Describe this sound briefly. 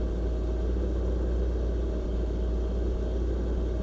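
Genie S-40 boom lift's engine running steadily under hydraulic load as the boom is raised, with a steady whine over the engine drone.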